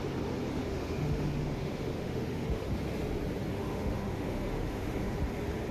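Water rushing out of a dam sluice outlet and churning as white water over rocks, a loud steady roar.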